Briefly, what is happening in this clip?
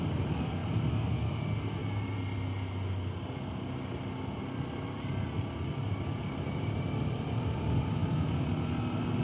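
Motorcycle engine running under way, its note rising and falling with the throttle, over steady wind noise on a helmet-mounted microphone.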